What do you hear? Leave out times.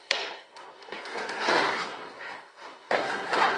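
Composite wing skin being pried off its mold.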